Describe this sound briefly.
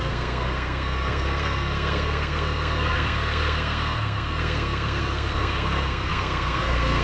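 Motorcycle engine running under load on a rough uphill dirt track.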